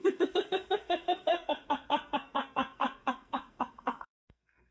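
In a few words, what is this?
voice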